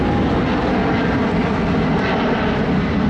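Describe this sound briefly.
Airplane engines running loud and steady as a plane goes by, with a high whine that slowly drops in pitch.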